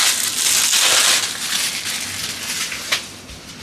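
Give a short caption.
Hot strawberry milk trickling steadily through a mesh strainer onto chopped white chocolate in a glass bowl.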